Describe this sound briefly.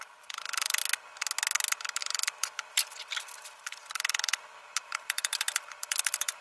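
Small axe hewing a green birch blank in bursts of quick, light strokes, with short pauses between the bursts. Wood chips are being split off the blank as it is roughed into a cup.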